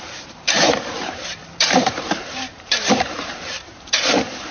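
Shovel scraping and churning through wet concrete mix in a plastic wheelbarrow tub, four strokes about a second apart.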